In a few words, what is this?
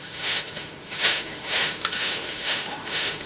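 broom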